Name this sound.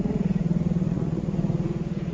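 engine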